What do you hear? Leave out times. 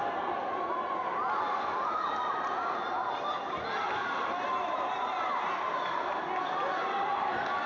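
Spectators and ringside supporters shouting and cheering during a kickboxing bout, many voices calling out over each other at once.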